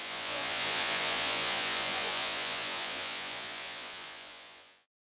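Water pouring over a stone dam wall into a gorge: a steady rushing hiss that fades in at the start and fades out shortly before the end.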